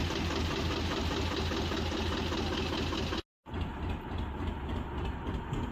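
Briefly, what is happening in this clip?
Heavy forklift's diesel engine running with a high, rapidly repeating beeping warning tone and a steady whine.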